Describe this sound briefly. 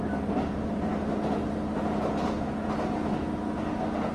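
Passenger train running, with steady rail and running noise.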